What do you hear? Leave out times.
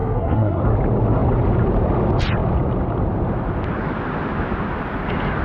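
Small forest waterfall pouring onto rock up close, a steady, heavy rushing of water.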